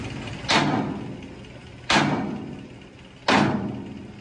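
Hammer blows on the steel of a crane boom: three sharp metallic strikes about a second and a half apart, each ringing briefly and dying away.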